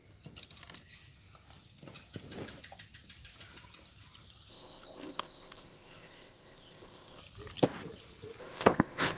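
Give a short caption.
Two wooden sticks stirring and mashing thick ragi (finger millet) kali in an aluminium pot, with irregular knocks and scrapes of wood against the pot.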